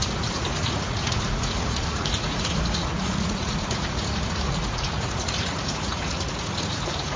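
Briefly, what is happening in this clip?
Steady rain falling on banana plants, a constant hiss dotted with the small ticks of drops striking the broad leaves.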